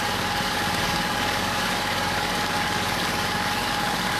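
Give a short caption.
An engine running steadily at an even speed.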